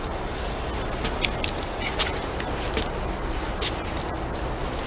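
Crickets chirping steadily in the night, with a few faint clicks and knocks.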